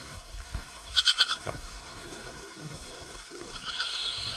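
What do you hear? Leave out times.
Goats bleating again and again.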